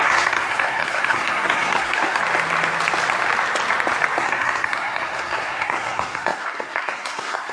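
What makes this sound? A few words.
applause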